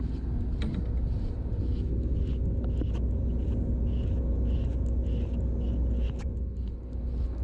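Steady low drone of a small boat's idling motor, with wind on the microphone. From about one and a half seconds in, a soft rhythmic whir of a baitcasting reel being cranked, about two turns a second, as a fish is reeled up.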